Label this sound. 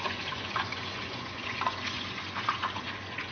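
frying oil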